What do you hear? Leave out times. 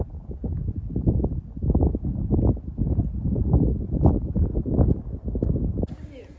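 Gusty wind buffeting the microphone, an uneven low rumble that rises and falls.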